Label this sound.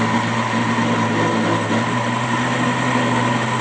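electric grinder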